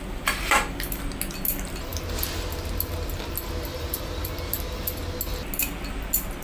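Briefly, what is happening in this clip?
A person eating pakhala (watery rice) by hand: soft chewing and squishing of wet rice, with a few sharp clinks.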